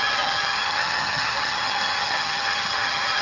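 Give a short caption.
Electric drill running at low speed, turning a reamer through the aluminium valve body's bore to ream it oversize for the actuator limit valve kit.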